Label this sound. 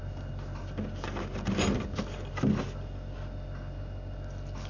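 cereal pouring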